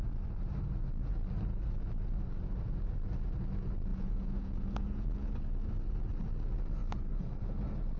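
Inside a Hyundai Avega driving through heavy rain: a loud, steady rumble of the car moving on the wet road, with rain on the body. Two sharp clicks come past the middle, about two seconds apart.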